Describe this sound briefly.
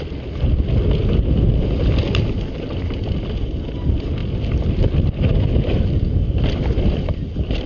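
Wind buffeting the microphone of a helmet camera on a downhill mountain bike at speed. Underneath are the rumble of the tyres on a dry dirt trail and occasional sharp knocks from the bike.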